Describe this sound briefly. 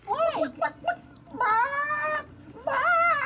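A high, squeaky voice making squawking, cat-like cries.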